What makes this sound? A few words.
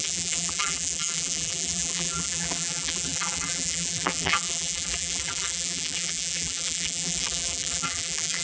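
frying sausage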